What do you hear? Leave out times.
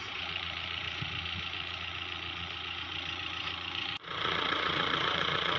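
Engine of a parked SUV idling steadily.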